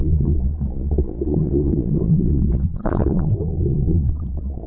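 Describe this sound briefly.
Underwater sound picked up through a camera's waterproof housing: a continuous muffled, swelling rumble and gurgle of moving water.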